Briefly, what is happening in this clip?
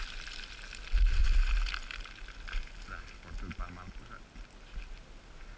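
Boots sliding and crunching down loose limestone scree, the gravel hissing and rattling with each step.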